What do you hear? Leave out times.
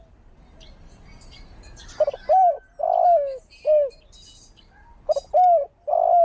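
Male spotted dove cooing its advertising call to draw a female.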